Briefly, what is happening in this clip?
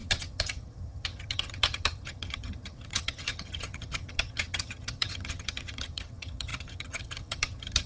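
Typing on a generic office computer keyboard.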